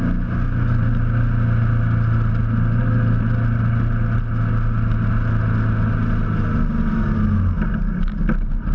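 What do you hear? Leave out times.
Motorcycle engine running under way, heard from a camera mounted on the bike, with steady wind rush.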